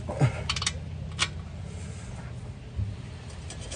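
Scattered metallic clicks and clinks of a socket wrench on the oil-pan drain plug as it is refitted and snugged down, with a soft low thud about three seconds in.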